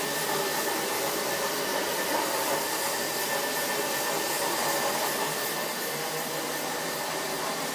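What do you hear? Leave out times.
Carpet extraction machine running with a Rotovac rotary wand: a steady vacuum rush with a constant whine.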